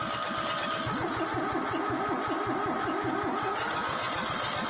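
Kubota D950 three-cylinder diesel being cranked on its electric starter: a steady whine whose pitch wavers up and down about three to four times a second as the engine turns through its compression strokes.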